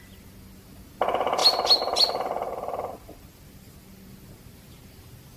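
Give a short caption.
Several woodland birds calling.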